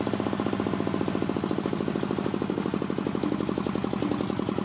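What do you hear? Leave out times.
Small single-cylinder diesel engine running steadily with a fast, even thudding beat as it drives an oil palm frond chopper.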